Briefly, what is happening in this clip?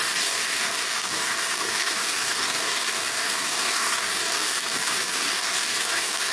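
Spring water falling in a thin stream into a small icy pool, splashing with a steady, even hiss.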